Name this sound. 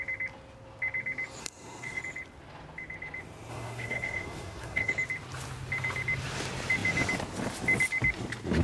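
car chime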